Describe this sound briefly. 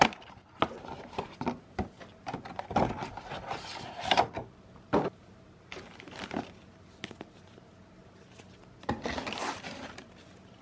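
Hands handling packaging in a cardboard shipping box: plastic-wrapped cardboard boxes of hand cream rustling and crinkling, with irregular taps and scrapes of cardboard.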